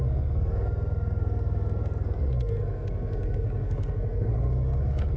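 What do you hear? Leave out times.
Motorcycle engine running under way, its pitch rising as it accelerates a couple of times and dropping between.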